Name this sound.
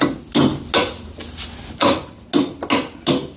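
outboard gearcase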